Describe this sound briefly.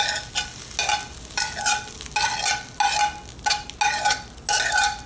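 Metal spoon scraping vegetable rice off a china plate onto a hot sizzler plate.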